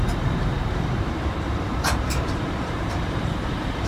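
Steady low rumble of a passenger ferry's engines under way, with a couple of short clicks about two seconds in.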